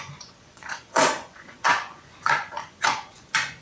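Homemade glue-and-borax slime pressed and squeezed by fingers on a table, making a series of short wet squelches and pops, about six of them, roughly half a second apart.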